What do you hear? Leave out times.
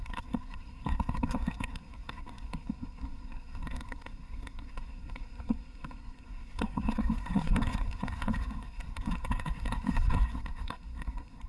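Mountain bike descending a rough trail at speed: constant irregular rattling and knocking of the bike over bumps.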